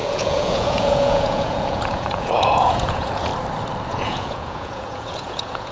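River water swirling and splashing around a landing net as a trout is netted in a shallow stream. There is a brief louder splash about two and a half seconds in.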